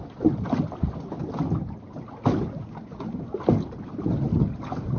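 Wind buffeting the microphone on a small fishing boat, uneven and gusty, with choppy water slapping against the hull a few times.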